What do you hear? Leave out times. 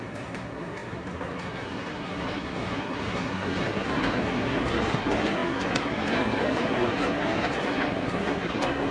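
An R160A subway train on the elevated J line running along the platform, its wheels clattering over the rail joints.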